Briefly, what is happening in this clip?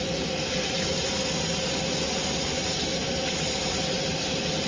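Kitchen faucet running a steady stream of water into a stainless steel sink.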